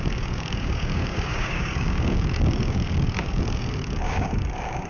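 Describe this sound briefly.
Wind buffeting a bike-mounted action camera's microphone, mixed with bicycle tyre and drivetrain noise while riding on a paved street: a loud, uneven rumble.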